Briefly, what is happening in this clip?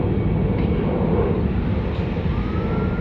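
Steady road and engine rumble of a car driving.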